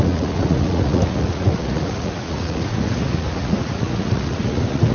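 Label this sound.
thunderstorm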